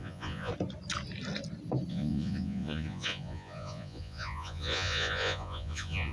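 Chewing and mouth sounds of a person eating rice and fish curry by hand, with fingers mixing food on a steel plate. A couple of sharp clicks between one and a half and three and a half seconds in.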